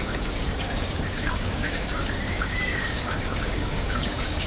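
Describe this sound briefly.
Water dripping and trickling inside the tub of an Electrolux EWT705WN top-loading washing machine: a steady wash of sound sprinkled with many small drips.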